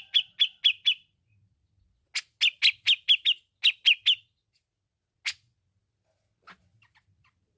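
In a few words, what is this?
bulbul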